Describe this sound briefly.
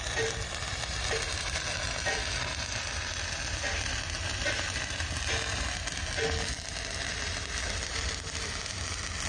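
Stick welding arc on steel pipe, crackling and sizzling steadily as the electrode burns.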